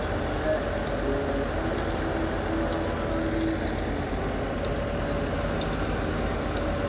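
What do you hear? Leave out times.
A stationary commuter train running at idle at the platform.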